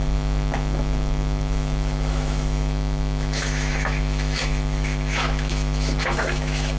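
Steady electrical mains hum, with a few faint rustles and soft taps from hands handling the pages of a paperback comic book.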